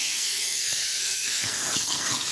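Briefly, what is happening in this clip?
Car wash vacuum hose running with a steady, loud suction hiss as its nozzle is worked over the car's interior.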